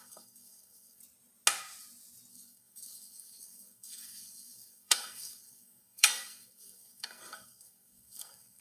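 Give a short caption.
Metal spoon scraping and clinking against the inside of a saucepan as wet, oil-soaked plant trim is scooped out onto a cheesecloth strainer.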